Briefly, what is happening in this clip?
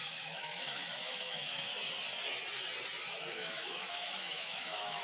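Baby long-tailed macaque screaming in thin, very high-pitched whines.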